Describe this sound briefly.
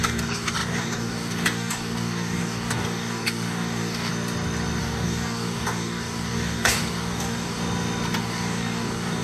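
Scattered light clicks and taps of hand tools and drum-brake hardware being handled.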